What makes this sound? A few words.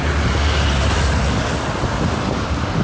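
street traffic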